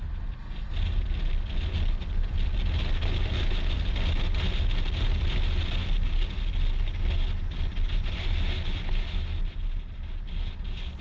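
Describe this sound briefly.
Suzuki V-Strom 650 XT motorcycle under way in traffic: wind rushing over the helmet-mounted microphone over the low rumble of its V-twin engine.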